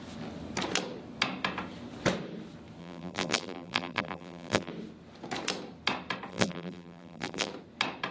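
Chiropractic drop table's drop section clacking down under repeated hand thrusts on the sacrum: a series of sharp clacks, about one or two a second, some in quick pairs. The drops are meant to bring the sacrum back to midline.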